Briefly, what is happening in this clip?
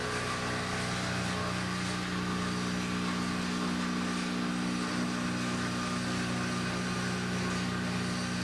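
CNC milling machine spindle running while an end mill cuts 6061 aluminum plate: a steady, loud machining hum with layered tones.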